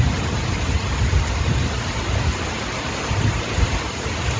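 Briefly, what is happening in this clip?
Torrential rain pouring down, an even loud hiss with a steady low rumble underneath that swells and fades.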